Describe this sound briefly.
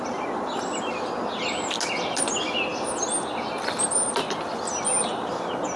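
Small wild birds chirping and calling over a steady outdoor background hiss.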